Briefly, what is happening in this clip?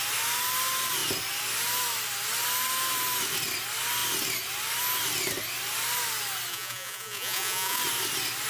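Ryobi D43 3/8-inch corded drill with a planetary gearbox boring holes in wood with a twist bit.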